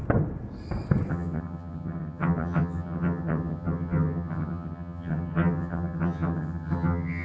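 Fireworks going off in irregular sharp bangs and thuds, one after another, with a thin steady high whistle near the end.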